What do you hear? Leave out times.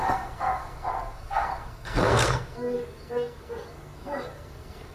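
A dog barking.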